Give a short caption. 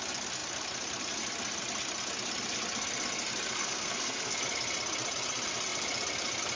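Massey Ferguson 240 tractor's three-cylinder diesel engine running steadily under load, driving a tube-well water pump by belt.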